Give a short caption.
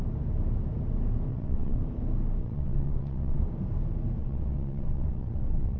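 Mercedes-Benz Actros SLT heavy-haul truck's diesel engine idling, a steady low rumble heard inside the cab.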